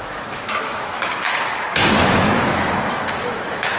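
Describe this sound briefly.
Hockey game play: a few sharp stick clicks.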